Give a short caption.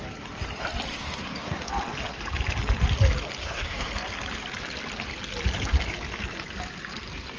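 Public fountain water trickling and splashing into its stone basin, an even watery hiss.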